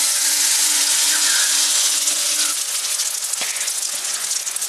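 Egg and red lentil batter poured into hot mustard oil in a kadai, sizzling as it hits the oil and easing off slightly as it settles. One small click about three and a half seconds in.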